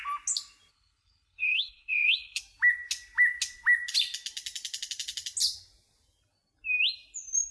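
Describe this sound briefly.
Common nightingale singing in separate phrases, about six in the span, with short silent gaps between them. Each phrase runs from slow repeated whistled notes into fast rattling runs of rapid notes, some high and buzzy.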